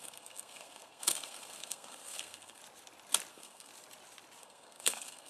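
Basket willow wands being cut at the crown with a pulled hook blade made from an old handsaw: three sharp snaps about two seconds apart, over light rustling of stems and dry litter.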